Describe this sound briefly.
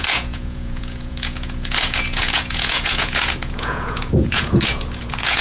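Stickerless MoYu AoLong v2 3x3 speedcube being turned quickly by hand in a solve: rapid runs of light plastic clicks and clacks as the layers turn.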